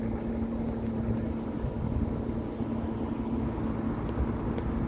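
Steady engine drone with a constant low hum under an even rushing of wind and water.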